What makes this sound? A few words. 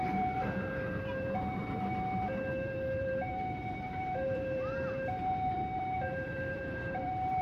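siren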